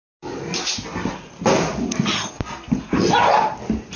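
A Great Dane barking several times in loud, sharp bursts while racing around the room with zoomies.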